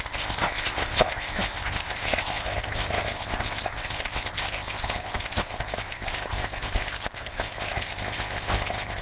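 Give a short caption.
Fast-flowing floodwater rushing and splashing right over the microphone: a steady, dense splashing with many small spatters and no let-up.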